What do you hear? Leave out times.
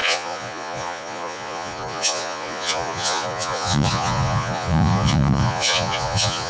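Scattered sharp clicks and ticks at uneven intervals, from cooking at a campfire with a fork in a small metal skillet, over a faint hiss.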